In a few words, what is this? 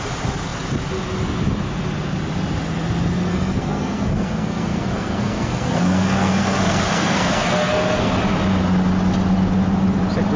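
car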